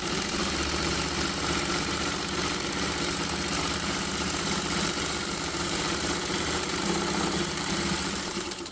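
Vintage sewing machine starting up and stitching a seam through folded cotton flannel at a steady, fast, even pace, then stopping just before the end.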